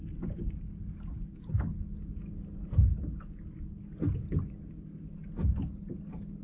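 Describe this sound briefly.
Small waves lapping and slapping against the hull of a drifting skiff in frequent, irregular knocks, over a steady low hum.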